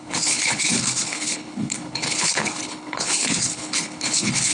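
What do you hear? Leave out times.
Small paper slips rustling and crinkling in bursts as a hand handles and stirs them in a glass bowl, with light clicks among the rustling.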